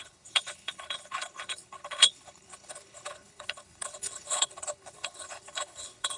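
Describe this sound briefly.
Close handling noise of small parts being assembled: scattered light clicks and knocks of the bell cap and bead.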